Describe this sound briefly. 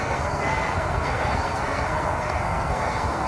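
A feeding flock of geese calling continuously, many overlapping honks merging into a steady chatter, with a low rumble underneath and a few short, higher calls of smaller birds scattered through it.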